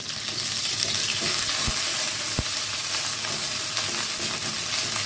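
Southern Thai curry paste sizzling in hot oil in a non-stick wok, stirred and scraped with a wooden spatula as it is fried until fragrant. Steady sizzle, with two soft low thumps about one and a half seconds in.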